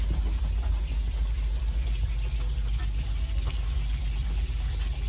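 Steady rush of running water as seasoned fish are washed off, over a constant low rumble.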